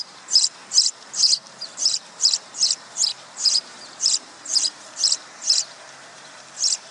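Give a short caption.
A black-headed gull gives one short harsh call.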